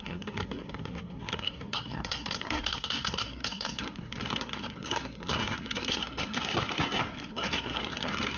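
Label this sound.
plastic bag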